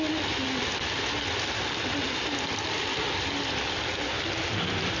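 Sliced onions and green chillies sizzling in hot ghee in an aluminium pot, a steady frying hiss, with one faint click about a second in.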